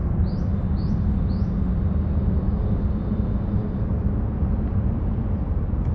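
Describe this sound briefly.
Wild birds calling.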